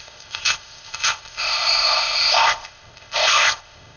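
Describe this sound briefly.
Cordless reciprocating saw starting in two short bursts.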